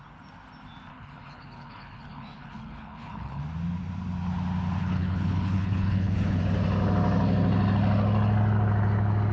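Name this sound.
engine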